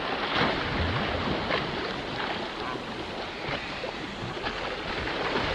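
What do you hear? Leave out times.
Steady rushing noise like surf or running water, starting out of silence and growing gradually louder over the first two-thirds.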